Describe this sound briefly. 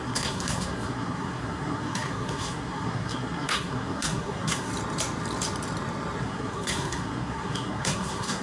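Scattered light clicks and rustles as paper clips on paper fish are picked up by the nail of a one-D-cell electromagnet fishing pole, with a few sharper clicks, over a steady room hum.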